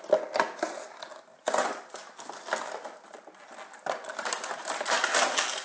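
Clear plastic toy packaging crinkling and crackling as it is handled and the plastic tray is pulled out of the box. The crackling comes in bursts, near the start, again about a second in, and most steadily from about three and a half seconds in.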